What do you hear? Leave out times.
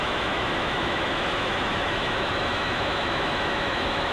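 Homemade jet engine running steadily under load on a thrust stand: a loud, unbroken roar with faint high whining tones that drift slightly in pitch.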